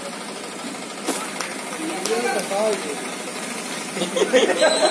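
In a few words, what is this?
speech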